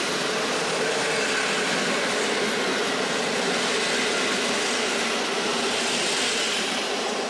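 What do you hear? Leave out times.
Intercity passenger coaches rolling past, a steady rush of wheels on rails.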